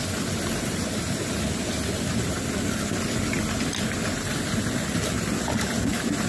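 Steady low rumbling background noise, with one sharp click about three and a half seconds in and a few soft knocks a couple of seconds later as the handheld camera is handled.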